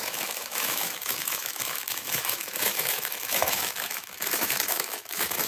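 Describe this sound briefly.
Tissue paper crinkling and rustling as hands unfold it and dig through a cardboard parcel box. A few sharp taps come through.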